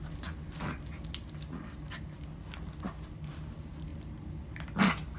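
Small curly-coated dogs playing: collar tags jingling in quick clicks during the first two seconds, and one short dog vocalisation about five seconds in.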